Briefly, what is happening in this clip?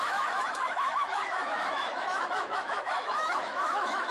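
Canned crowd laughter: a dense mass of many people laughing at once.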